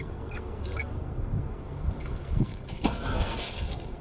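A neodymium fishing magnet on a rope splashing into shallow river water about three seconds in, after a few light clicks.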